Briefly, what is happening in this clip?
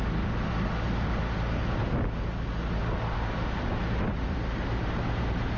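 BMW R1200RT motorcycle's boxer-twin engine running steadily on the move, under heavy wind rush on the microphone.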